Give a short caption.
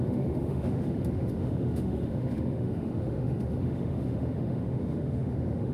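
Boeing 737-700's CFM56-7B turbofan engines at takeoff thrust, heard from inside the cabin.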